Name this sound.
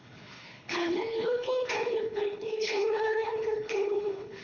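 singing voice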